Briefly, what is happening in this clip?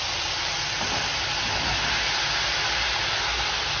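Shallots, tomato, curry leaves and dried red chillies sizzling steadily in oil in a metal pan while a metal spoon stirs them.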